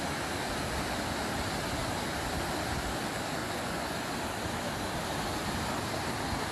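River water rushing steadily over rocky shallows and small rapids.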